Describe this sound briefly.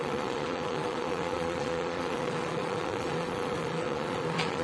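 Induction cooktop running with a steady hum and fan noise while the chicken curry in coconut milk simmers in the pan.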